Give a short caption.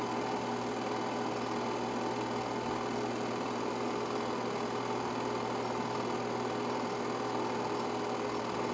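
Film projector running steadily with a constant mechanical whirr and clatter.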